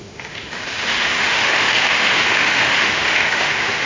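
Congregation applauding, the clapping building up about a second in and easing off near the end.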